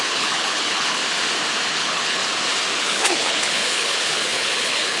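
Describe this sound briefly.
Flooded mountain stream rushing over boulders: a steady, unbroken rush of muddy floodwater.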